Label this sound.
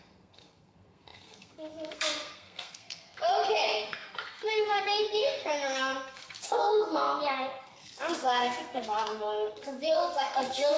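child voice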